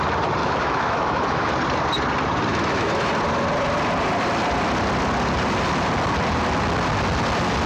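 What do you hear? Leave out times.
Speeco 212cc single-cylinder Honda-clone engine running at a steady speed under way, loud and even throughout, over a broad rushing noise.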